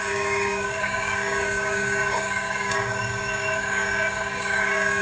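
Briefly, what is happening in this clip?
Electric potter's wheel spinning at speed, its motor giving a steady hum with several held tones.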